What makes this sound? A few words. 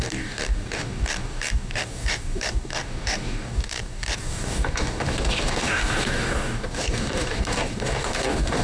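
ratchet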